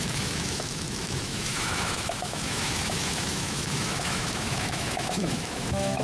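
Starch-coated sweet potato matchsticks sizzling steadily as they shallow-fry in a little oil in a frying pan.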